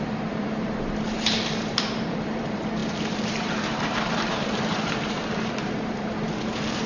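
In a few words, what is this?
plastic drape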